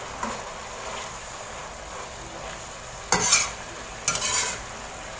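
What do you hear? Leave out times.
Oyster mushrooms and green chillies sizzling in a wok while a slotted spatula scrapes and tosses them.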